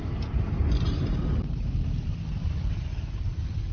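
Steady low rumble of engine and tyre noise heard inside the cabin of a moving car.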